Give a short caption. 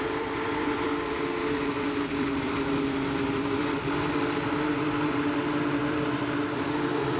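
Union Pacific Big Boy 4014's train running, a steady low chord of tones over a continuous rush of noise.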